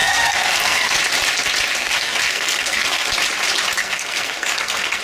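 Concert hall audience applauding: dense, steady clapping from many hands.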